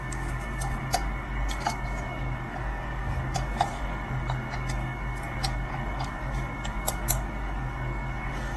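Light, irregular plastic clicks and taps from a Logitech MX Master computer mouse being handled and worked on, a dozen or so spread unevenly, over a steady low electrical hum.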